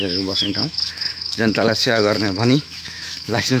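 A continuous high-pitched insect trill, pulsing rapidly and evenly, under a man's speaking voice.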